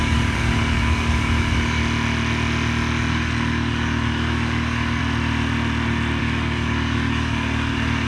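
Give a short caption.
A small boat motor runs steadily.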